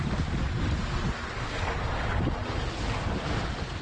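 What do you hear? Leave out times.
Sea waves washing in and splashing among concrete wave-breaker blocks, with wind buffeting the microphone.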